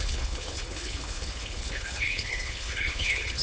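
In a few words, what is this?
water ambience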